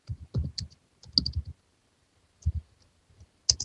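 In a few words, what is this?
clicks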